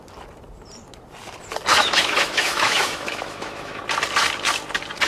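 Olive tree branches being beaten with long sticks: a dense thrashing rustle of leaves and twigs with many sharp cracks. It starts about one and a half seconds in, after quieter rustling, and stays loud.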